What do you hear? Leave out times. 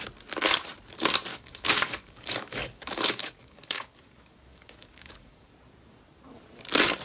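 Hands pressing and kneading glossy green slime, with trapped air popping in rapid, crackly clicks.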